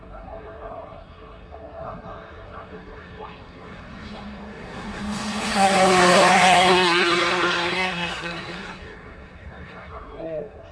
british motorcycle grand prix 2006 ... 125 warm up ... one point stereo mic to mini disk ... commentary ...
East Midlands, England, United Kingdom, 2 July 2006